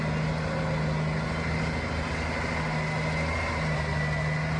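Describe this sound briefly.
Heavy truck engine running steadily, its low note shifting pitch a few times, with a thin high whine alongside.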